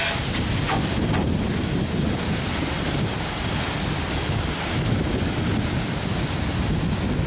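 Steady rushing noise of a pressurized kerosene fire and the firefighting hose stream spraying into it, with wind buffeting the microphone.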